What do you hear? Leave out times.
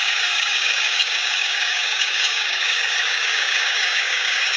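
Plastic toy tractor pulling a stone-loaded toy trolley over dry dirt: a steady, even rattle of its wheels and parts rolling.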